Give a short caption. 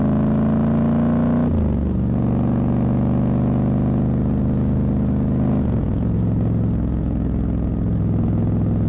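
Triumph Scrambler 1200 XC's parallel-twin engine heard from the rider's seat.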